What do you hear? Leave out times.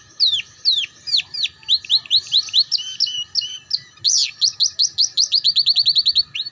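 A yellow domestic canary sings in the ngeriwik style: long runs of sharp, quickly falling notes and fast rattling trills, broken by a few short pauses.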